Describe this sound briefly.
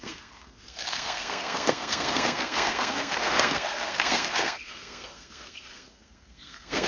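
Leafy greens rustling and crackling as they are picked and bundled up, with bursts of leaf noise and stems snapping.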